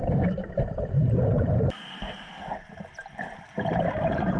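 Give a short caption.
Scuba diver breathing through a regulator underwater.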